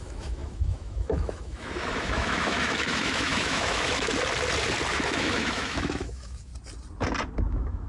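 Water poured from above into a metal colander, splashing over raw goose pieces, starting about one and a half seconds in and running for about four seconds before stopping. A few sharp knocks follow.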